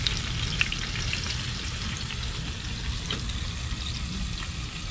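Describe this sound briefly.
Pieces of yellow bullhead catfish frying in hot oil in a pan, a steady sizzle with small crackles over a low rumble.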